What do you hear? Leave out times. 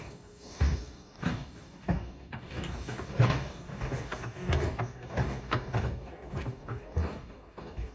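Footsteps climbing a flight of stairs.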